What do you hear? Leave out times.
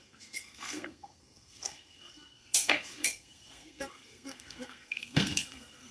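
Kitchen knife slicing a raw peeled potato into fry-sized sticks on a wooden chopping board: irregular taps of the blade cutting through onto the board.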